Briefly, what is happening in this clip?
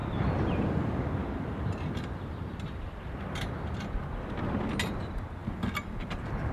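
Small waves washing on a pebble beach, with scattered sharp clicks and knocks.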